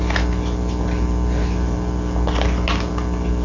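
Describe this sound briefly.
A deck of tarot cards being shuffled and handled.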